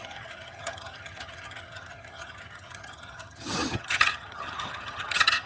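Two marbles rolling and circling in the plastic funnel bowls of a marble-run toy: a steady rolling rattle. Two brief louder rushes come about four seconds in and again near the end.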